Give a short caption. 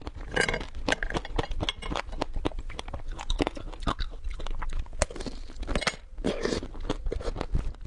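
Close-miked eating of tanghulu, fruit coated in hard sugar candy: the glassy candy shells crack and crunch in quick, dense crackles as they are bitten and chewed, mixed with wet chewing of the fruit inside.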